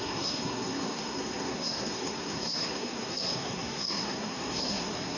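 Outdoor background noise, steady, with a run of short high chirps from about halfway through, roughly one every three-quarters of a second.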